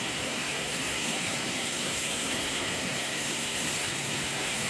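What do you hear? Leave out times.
Steady hiss of steam from the standing LMS Royal Scot class 4-6-0 steam locomotive 46115 Scots Guardsman.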